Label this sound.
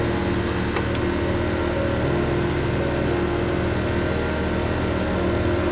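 engine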